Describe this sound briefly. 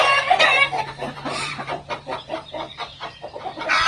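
Chickens clucking and roosters crowing in a pen, calls coming one after another.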